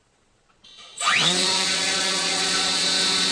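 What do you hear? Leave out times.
Brushless RC motor and propeller on a thrust stand, run up at high throttle.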